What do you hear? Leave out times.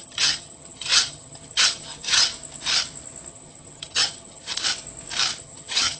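A wire whisk stirring batter in a glass bowl, faint.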